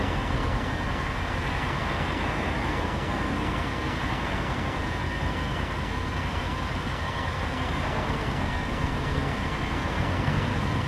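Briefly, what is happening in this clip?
Honda VT1300CX and Yamaha DragStar V-twin cruiser motorcycles idling together, a steady low rumble with no revving.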